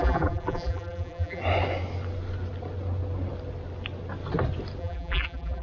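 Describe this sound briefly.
Handling noises from unhooking a small bluegill by hand.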